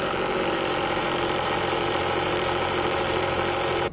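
Fisher Vortex-Genie 2 vortex mixer running at speed, shaking a PowerBead tube of soil and bead solution held flat in its holder: a steady motor hum that cuts off sharply about four seconds in.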